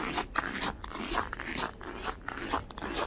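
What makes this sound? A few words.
footsteps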